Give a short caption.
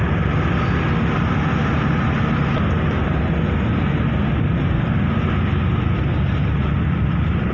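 Loud steady drone of a car ferry's engines and machinery heard on board: a constant low hum under a broad rush of noise, unchanging throughout.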